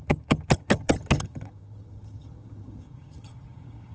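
A quick run of sharp taps, about five a second, stopping after about a second and a half, then only low background noise.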